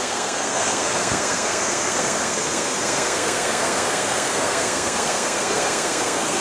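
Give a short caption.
Handheld gas torch on a yellow fuel cylinder burning with a steady hiss as its flame heats the blades of pruning shears to disinfect them.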